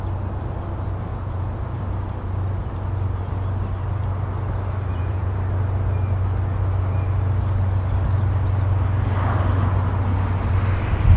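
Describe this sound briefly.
Outdoor ambience: short, rapid, high-pitched chirping trills repeat again and again over a steady low rumble.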